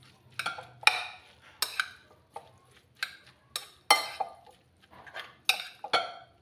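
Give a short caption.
A metal spoon clinking and scraping against a ceramic bowl in irregular knocks while a stuffing mixture is stirred and scooped into crab shells.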